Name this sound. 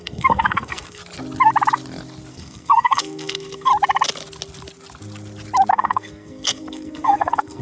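turkey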